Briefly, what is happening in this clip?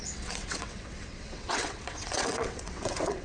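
Footsteps crunching on dry leaves and twigs.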